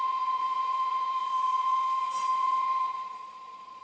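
Steady whistle-like test tone from a signal generator, reproduced through a Columbus 26P valve radio's loudspeaker during IF alignment. It drops in level about three and a half seconds in, and a short click sounds near the end.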